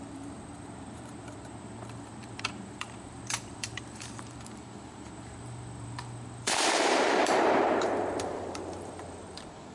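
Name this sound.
shotgun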